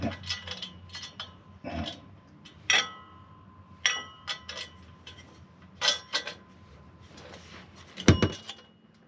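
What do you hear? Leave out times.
Metal hand tools and exhaust hardware clinking and scraping while a nut is being fitted, with sharp clinks throughout.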